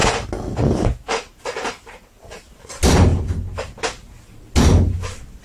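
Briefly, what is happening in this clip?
Needle and embroidery thread drawn through fabric stretched taut in an embroidery hoop.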